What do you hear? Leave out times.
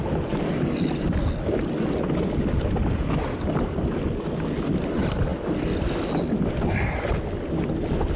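Wind buffeting the microphone and choppy water slapping against a Sea-Doo Fish Pro's hull.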